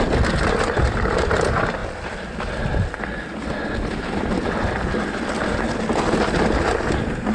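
Mountain bike rolling down a dirt singletrack: tyres on soil and dry leaves, with a constant clatter and rattle from the bike over bumps and a low rumble underneath.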